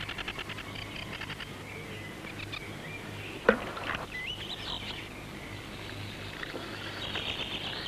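Small birds chirping and trilling over a faint steady hum, with one sharp click about three seconds in.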